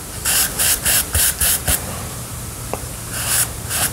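Compressed charcoal stick scratching on drawing paper in quick, short shading strokes, about six in the first two seconds. A pause follows, then a longer stroke near the end.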